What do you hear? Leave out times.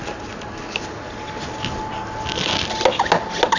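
Yellow plastic hand pressure sprayer being worked: a short hiss.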